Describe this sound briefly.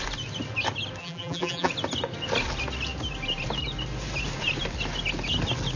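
A group of young chickens cheeping over and over in short high chirps as they crowd a feed dish, with scattered small clicks.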